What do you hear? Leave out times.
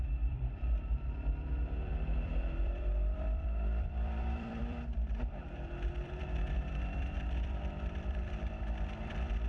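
Onboard sound of a 1.6-litre Caterham Seven Supersport's four-cylinder engine at full throttle on track.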